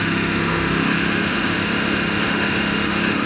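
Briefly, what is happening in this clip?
A small motor running steadily at one speed, loud and even throughout.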